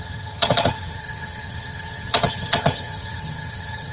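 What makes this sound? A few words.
computer mouse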